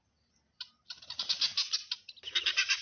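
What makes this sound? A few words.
guinea fowl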